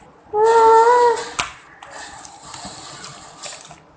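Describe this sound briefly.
Clear slime being kneaded and stretched by hand, making wet, sticky squelching and crackling.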